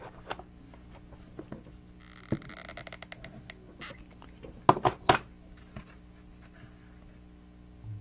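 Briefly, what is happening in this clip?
Hands handling a cardboard book box and seam-binding ribbon while hot-gluing the ribbon in place: scattered taps, scrapes and rustles.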